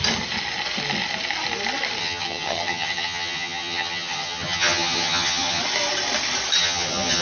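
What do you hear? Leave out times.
Meat sizzling in a pan on a portable butane gas stove, stirred and turned with metal tongs, over background chatter.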